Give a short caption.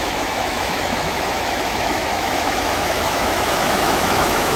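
Fast-flowing river water rushing steadily.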